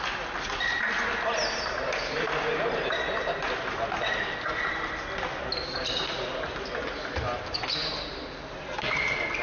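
Table tennis balls clicking off rackets and tables in a rally, a series of short sharp knocks, some with a brief ringing ping, with the sharpest hit about a second in.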